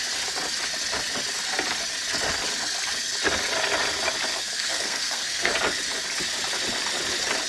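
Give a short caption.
Kitchen faucet running a steady stream of cold water into a bowl of blanched broccoli to chill it quickly.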